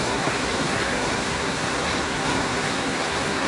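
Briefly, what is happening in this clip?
Artificial rock waterfall pouring into a swimming pool.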